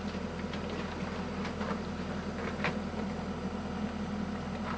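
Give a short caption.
Caterpillar 312 excavator's diesel engine idling steadily, with a few scattered clinks and knocks from hand work in the trench.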